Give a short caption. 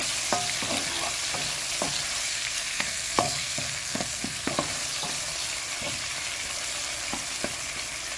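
Garlic, onion and tomato sizzling in hot oil in a nonstick wok, with frequent spatula scrapes and taps against the pan.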